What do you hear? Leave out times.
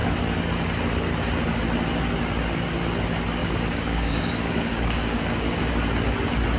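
Steady mechanical droning background noise with a constant low hum and no distinct separate sounds.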